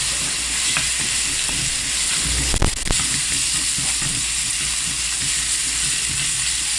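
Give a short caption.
Diced onions sizzling in olive oil in a frying pan, stirred with a wooden spatula scraping through them as they soften.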